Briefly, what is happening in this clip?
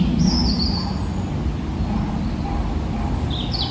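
Birds chirping outdoors: short high calls, a few at a time, over a steady low rumble.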